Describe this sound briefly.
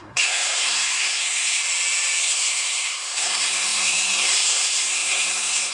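A file scraping in a small slot in a brass plate, in faint irregular strokes.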